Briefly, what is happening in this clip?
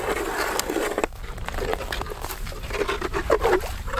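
Hand-cranked ice auger drilling through lake ice, the steel blades scraping and grinding steadily.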